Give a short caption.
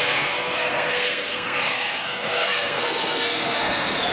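Twin-engine business jet passing low overhead on its landing approach.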